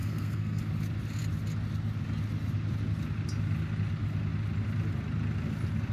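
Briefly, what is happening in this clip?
Tractor diesel engine running steadily under load while pulling a plough, a constant low hum.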